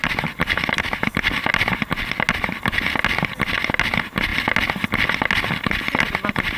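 A runner's footfalls on a paved pavement in a steady rhythm of nearly three steps a second, every other step striking harder.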